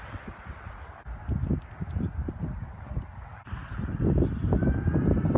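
Wind buffeting the camera's microphone in irregular low gusts, strongest over the last two seconds.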